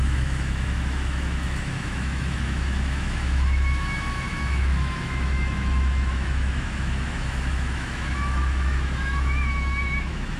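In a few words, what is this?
diesel train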